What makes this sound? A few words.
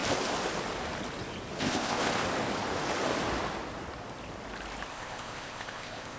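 waves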